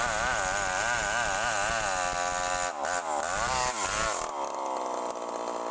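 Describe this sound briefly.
Falcon two-stroke chainsaw cutting through a felled rubber-tree trunk under load, its pitch wavering as the bar bites.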